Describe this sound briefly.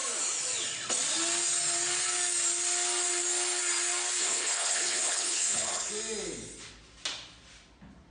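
Bosch handheld marble saw (serra mármore) fitted with a toothed wood blade, cutting through a sheet of marine plywood.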